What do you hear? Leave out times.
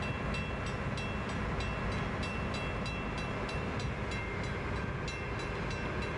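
Diesel freight locomotive's engine running steadily at idle: a constant loud rumble with a few steady high tones over it.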